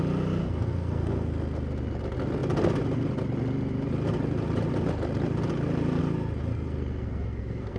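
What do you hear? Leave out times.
Honda Africa Twin's parallel-twin engine pulling on the road. The revs rise and drop again several times.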